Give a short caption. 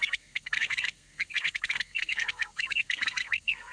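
Common quail calling: short, high call notes repeated rapidly in groups, with brief gaps between them. This is a recorded call of the kind played as a lure for netting quail.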